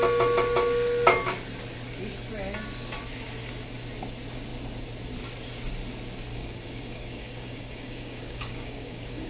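Metal spatulas clacking in a quick steady rhythm on a steel hibachi griddle, with a held ringing tone, until a sharp clack cuts it off about a second in. After that, food sizzling quietly on the griddle with occasional light scrapes, over a steady low hum.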